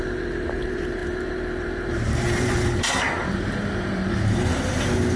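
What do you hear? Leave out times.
Heavy-equipment diesel engine idling steadily.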